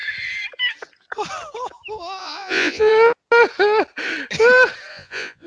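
Men laughing helplessly: high-pitched, wheezing laughs in short rising and falling whoops, with a breathy gasp at the start.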